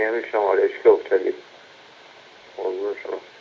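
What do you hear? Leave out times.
A recorded telephone voicemail played back: a man's voice through a narrow, tinny phone line, in several short phrases with pauses between, over a steady line hiss. The words are hard to make out.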